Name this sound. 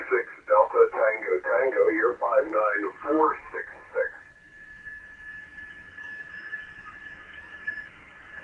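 radio receiver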